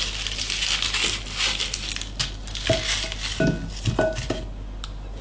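Dry rustling of papery shallot skins as the halved shallots are gathered by hand, then three light clinks, each with a short ring, as shallot pieces are dropped into a ceramic bowl, followed by a little more rustling.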